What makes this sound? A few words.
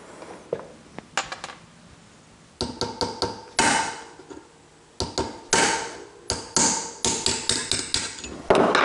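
hand tools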